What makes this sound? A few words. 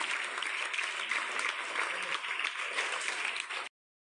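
applause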